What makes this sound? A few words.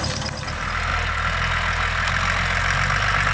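tractor engine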